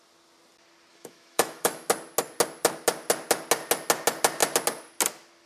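Rapid metallic tapping: one lone tap, then about twenty quick, ringing strikes over nearly four seconds, coming slightly faster toward the end before stopping.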